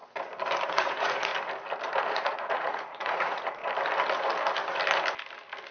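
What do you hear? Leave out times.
A plastic spoon stirring and scraping inside a plastic beaker of liquid.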